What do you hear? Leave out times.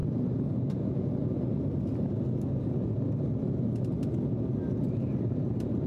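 Steady cabin noise of an Embraer 195 in flight: its two under-wing GE CF34 turbofans and the rush of air past the fuselage make an even, deep rumble from a window seat at the rear of the cabin.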